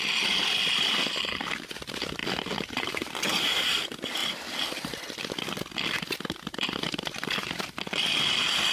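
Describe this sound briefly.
Long-distance skates scraping and gliding on natural lake ice, full of sharp clicks and crackling.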